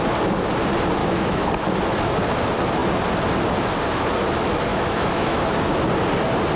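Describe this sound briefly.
Steady rush of wind on the microphone with tyre rumble from a bicycle coasting fast down an asphalt road.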